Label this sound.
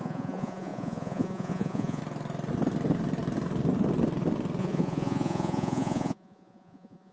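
boat engine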